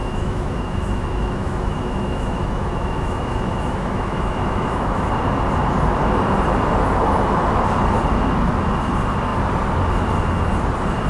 Soundscapes > Urban
Nighttime ambience with frequent passing cars in a warm Tbilisi summer setting. Clean mono urban movement with a steady traffic presence. If you’d like to support my work, you can get all my ambience recordings in one pack on a pay-what-you-want basis (starting from just $1). Your support helps me continue creating both free and commercial sound libraries! 🔹 What’s included?